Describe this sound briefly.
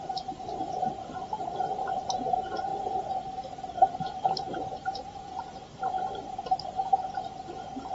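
Muffled underwater sound heard through a submerged camera.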